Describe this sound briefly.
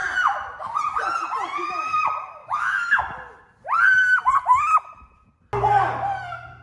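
A woman screaming in distress again and again: long, high, wavering cries with short breaks between them.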